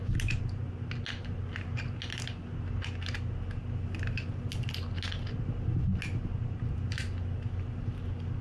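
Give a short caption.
Scattered light metallic clicks and taps from an adjustable wrench and reel parts as the loose clicker mount on a Penn International 30VSX reel is tightened down. Four dull knocks of handling come through.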